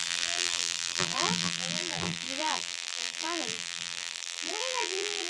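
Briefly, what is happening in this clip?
Prawns sizzling and frying in hot oil in a metal kadai, stirred with a metal spatula that clicks and scrapes against the pan.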